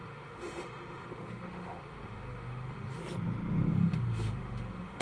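Hot soup tasted off a wooden spoon: a few short slurping and lip-smacking clicks about five seconds in, over a steady low hum that swells around four seconds.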